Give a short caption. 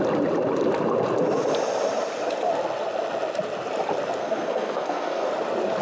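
A scuba diver breathing through a regulator, heard through a camera's underwater housing.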